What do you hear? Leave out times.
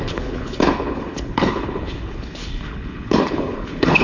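Tennis balls being struck by a racquet and bouncing on an indoor hard court in a steady rally of groundstrokes.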